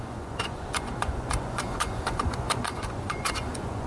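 An irregular run of sharp light metallic clicks and rattles as the hatchet head of a cheap 6-in-1 camp tool is handled and worked off its tubular metal handle, which has just started to bend.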